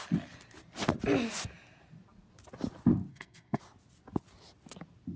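Handling noise from a phone being set down and propped up: a hard click against the microphone about a second in, a short scrape of rubbing, then a run of small knocks and clicks as it is adjusted.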